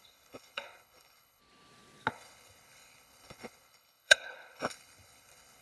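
Wooden rolling pin knocking against a wooden cutting board three times as dough is rolled out, the last knock the loudest, with faint rubbing and rolling between.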